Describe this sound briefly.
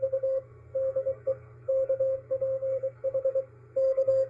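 Morse code from the KPH maritime coast station received on shortwave: a keyed tone of about 550 Hz, rapidly on and off, over steady receiver hiss and a low hum. It is sending 'VVV VVV DE KPH', the station's marker and call sign.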